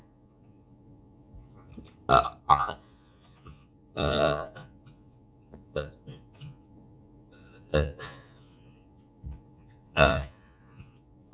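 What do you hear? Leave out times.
A woman burping repeatedly.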